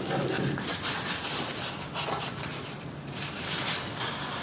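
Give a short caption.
Sheets of parchment handled and folded by hand.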